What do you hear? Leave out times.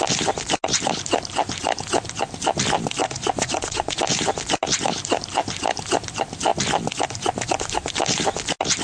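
A hyrax chewing right up at the microphone: a rapid, even run of crunching jaw clicks.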